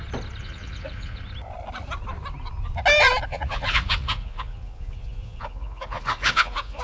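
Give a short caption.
Flock of hens clucking and squawking.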